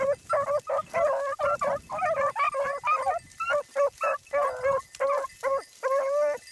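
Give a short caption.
A pack of beagles baying and yipping while they hunt a rabbit's trail, several voices overlapping.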